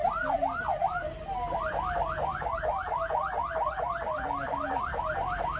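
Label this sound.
siren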